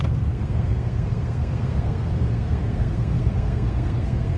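A steady low rumble, with one faint click shortly after the start.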